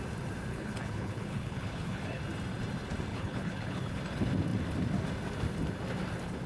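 Passenger coaches of an arriving train rolling slowly past: a steady low rumble of wheels on rails, with a couple of louder knocks past the middle.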